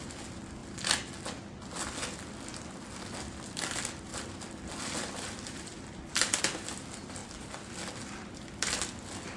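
Clear plastic wrap crinkling faintly in short bursts, several times over, as it is peeled away from nylon mesh and still-soft glue.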